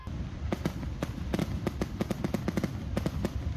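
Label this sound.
fireworks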